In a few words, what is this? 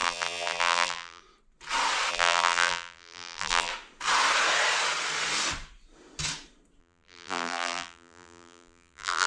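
trowel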